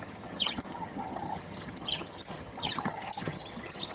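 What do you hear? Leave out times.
A flock of Caspian plovers giving short, sharp, high-pitched calls, each dropping quickly in pitch.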